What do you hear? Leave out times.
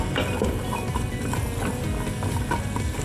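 Chopped onion, celery and carrots sizzling softly in butter and oil in an Instant Pot's stainless steel inner pot on sauté, stirred with a spoon that scrapes and clinks against the pot.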